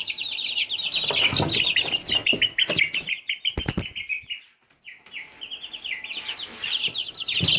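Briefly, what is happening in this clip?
A group of Aseel chicks peeping continuously in a dense chorus of rapid, high cheeps, with low thumps every so often.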